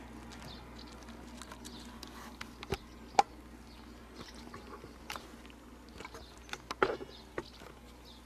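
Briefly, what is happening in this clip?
Kitten crunching dry kibble from a plastic bowl.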